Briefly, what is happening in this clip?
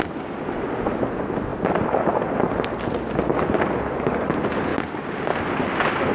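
New Year's fireworks and firecrackers going off all over the city at once.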